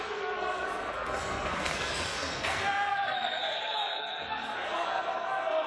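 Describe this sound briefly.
Indoor field hockey in play in a sports hall: repeated sharp knocks of hockey sticks striking the ball and the ball hitting the wooden floor and boards, scattered irregularly, with players shouting to each other.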